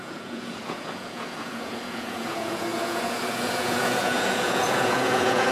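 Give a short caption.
Two coupled Tangara electric train sets passing close by: a loud steady rumble of wheels on rail with the whine of the electric traction motors.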